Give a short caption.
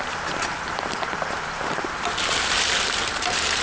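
Chicken deep-frying in a cauldron of hot oil: a steady sizzle with scattered sharp clicks of utensils.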